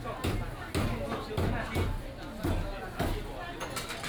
新埔市場, 板橋區, New Taipei City - Walking through the traditional market
Walking through the traditional market
Please turn up the volume a little. Binaural recordings, Sony PCM D100+ Soundman OKM II
Banqiao District, New Taipei City, Taiwan